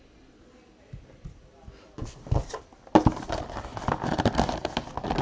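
A small cardboard trading-card box being handled and opened by hand: quiet at first, then a knock about two and a half seconds in followed by steady crinkling and rustling of the packaging.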